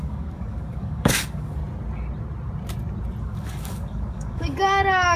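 A shovel scooping and dumping loose soil: a brief scrape at the start and a louder, sharper one about a second in. Near the end a child's high-pitched voice starts speaking.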